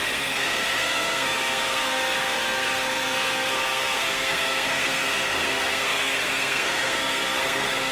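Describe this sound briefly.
Light airplane's piston engine and propeller droning steadily in flight, heard from a device taped to the outside of the airframe, with heavy wind rush over the microphone.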